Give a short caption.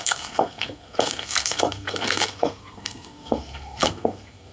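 Close crunching of a Nestlé Lion White wafer bar being bitten and chewed, with some crinkling of its wrapper.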